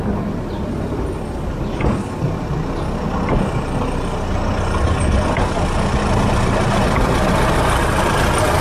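Ford Model T rail car approaching along the track and passing right overhead, its four-cylinder side-valve engine and running gear growing steadily louder. A sharp click sounds every second or two.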